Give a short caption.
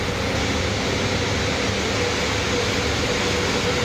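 Steady, even machine din of a commercial kitchen with Yawei G30DCA automatic stir-fry machines cooking in their rotating drums, a faint steady hum running through it.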